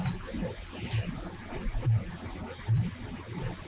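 A few faint, scattered clicks of a computer mouse in near silence.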